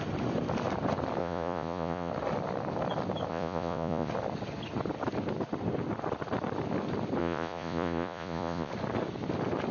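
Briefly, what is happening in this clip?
Wind buffeting the microphone while travelling, mixed with a steady rumble of vehicle and road noise, without a break.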